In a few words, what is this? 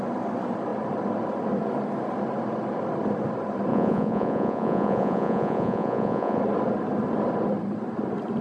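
car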